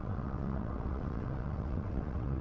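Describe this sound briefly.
Steady wind rush on the microphone of a camera moving along with a group of e-bikes, with no breaks.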